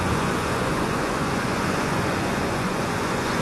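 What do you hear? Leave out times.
Ocean surf washing over a shallow reef.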